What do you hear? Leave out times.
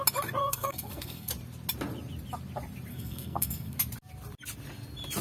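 Chickens clucking.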